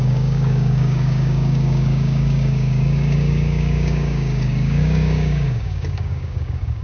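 An engine running hard at steady high revs, rising briefly about five seconds in, then dropping back to a lower, rougher running.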